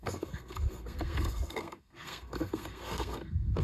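Hands working at the plastic brew-unit casing inside a Jura E8 coffee machine: an irregular string of small plastic clicks, taps and scrapes, with a few dull knocks.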